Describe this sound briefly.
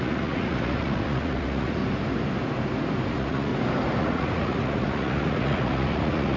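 Airbus A320-232 on final approach with gear down: its twin IAE V2500 turbofans at approach power and the rush of the airframe make a steady noise that grows gradually louder as it comes closer.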